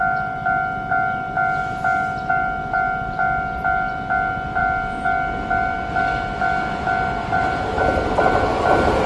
學進路, 五結鄉二結村 - Near the railroad tracks
At railroad crossing, Near the railroad tracks, Traffic Sound, Trains traveling through
Zoom H6 MS+ Rode NT4